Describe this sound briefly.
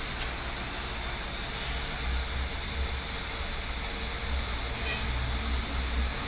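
Portabee 3D printer's extruder running as it pushes filament out of the hot end nozzle: a steady high-pitched whine over a low, uneven rumble.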